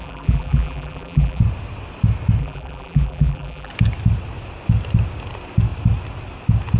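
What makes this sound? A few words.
heartbeat pulse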